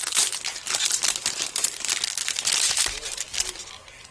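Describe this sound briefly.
Trading-card pack wrappers from 2012 Panini Prizm football crinkling and tearing as packs are opened, with cards being handled.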